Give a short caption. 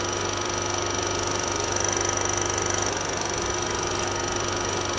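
Thermoacoustic Stirling engine running.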